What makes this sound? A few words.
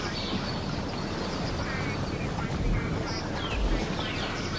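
birds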